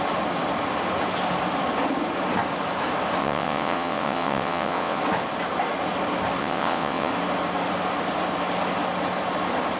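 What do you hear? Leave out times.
Alco C424 diesel locomotive's V16 engine running at a steady drone, with the noise of the train rolling along, heard from inside the cab.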